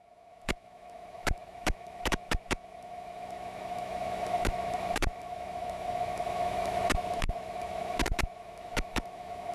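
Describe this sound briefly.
Crackling static on the aircraft's intercom recording: many loud, irregular clicks over a steady hum and hiss.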